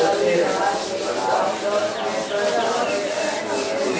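Handheld whiteboard eraser rubbing across a whiteboard in repeated wiping strokes.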